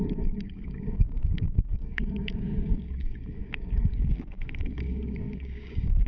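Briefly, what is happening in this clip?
Muffled underwater sound picked up by a submerged camera: churning, gurgling water movement with many scattered sharp clicks.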